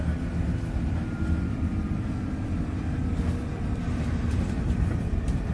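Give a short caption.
Interior of a Scania K230UB bus with a ZF automatic gearbox on the move: a steady low engine rumble with a drivetrain whine that slowly rises and falls in pitch, and a few short rattles.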